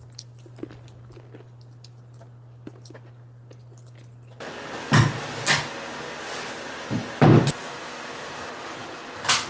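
A steady low hum with a few faint ticks, then a run of sharp knocks and clicks from things being handled in a small room, the loudest about seven and a half seconds in.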